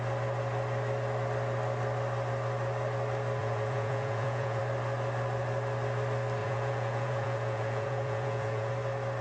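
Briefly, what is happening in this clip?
Metal lathe running steadily under power.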